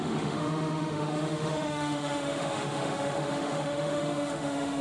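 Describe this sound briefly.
Tractor engine driving a Fimaks MC10X single-row forage harvester as it cuts and chops standing corn for silage, a loud, steady mechanical running.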